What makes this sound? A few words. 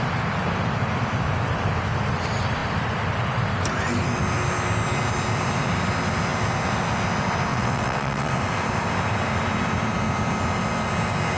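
liftgate pump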